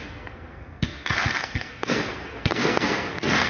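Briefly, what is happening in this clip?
Fireworks display.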